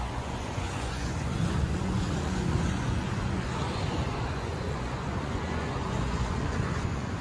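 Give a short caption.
Road traffic going by.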